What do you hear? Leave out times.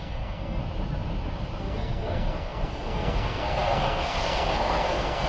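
Steady low rumble of a moving passenger train heard from inside the carriage.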